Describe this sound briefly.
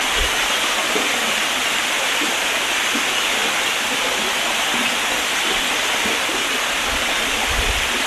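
Steady rush of a shallow stream spilling over small rock cascades.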